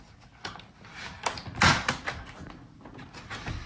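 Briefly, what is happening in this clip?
Plastic retaining clips of a laptop's bottom case snapping loose one after another as a pry tool works along the seam: about ten sharp snaps at irregular intervals.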